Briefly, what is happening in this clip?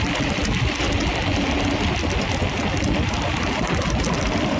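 Wind buffeting the microphone of a moving bicycle, with the tyres rolling over brick paving and many small clicks and rattles from the bike.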